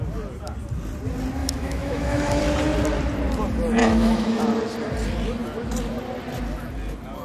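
A motor vehicle passing by on the road: its engine note builds, is loudest about three and a half seconds in as the pitch drops slightly, then fades away.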